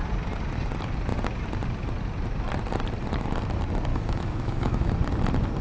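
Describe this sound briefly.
Wind and road noise from a vehicle moving through city traffic.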